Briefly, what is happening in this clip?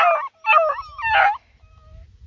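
Black and Tan Coonhound puppies yelping and whining.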